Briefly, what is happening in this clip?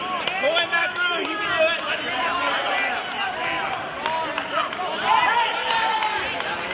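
Coaches and spectators shouting and talking over one another in a gymnasium, with occasional thuds of wrestlers on the mat.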